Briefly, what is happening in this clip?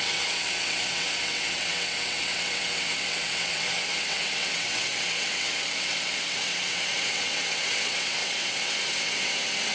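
Milwaukee M18 Fuel barrel-grip jigsaw's brushless motor running steadily at its fastest speed, with the orbital action off, its blade cutting a cope through primed wooden baseboard: a constant, even motor whine with the blade's rapid stroking.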